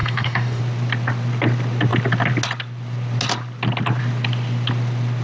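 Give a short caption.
Computer keyboard typing in quick bursts of keystrokes.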